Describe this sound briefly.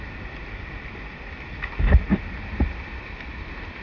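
Rushing river water around a raft, with uneven wind rumble on the microphone and a few sharp knocks.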